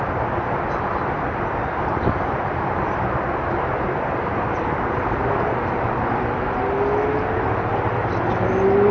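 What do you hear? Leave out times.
Steady outdoor background rumble with faint bird chirps.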